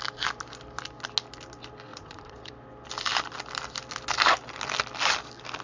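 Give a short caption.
Foil wrapper of a Panini Prestige basketball card pack crinkling as it is torn open and the cards are pulled out. The crinkling comes in two spells.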